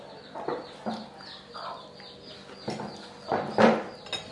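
Chickens clucking: a string of short, separate calls, the loudest about four seconds in.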